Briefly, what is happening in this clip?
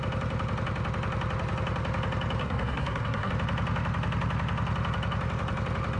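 Kubota RT110 walking tractor's single-cylinder diesel engine running steadily.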